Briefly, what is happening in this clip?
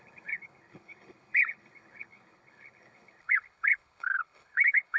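European bee-eaters calling.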